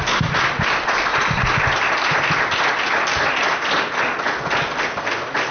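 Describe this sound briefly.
Audience applauding.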